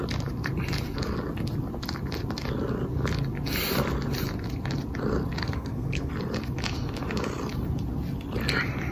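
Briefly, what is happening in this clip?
Tabby cat purring steadily, a low rumble with rapid pulsing.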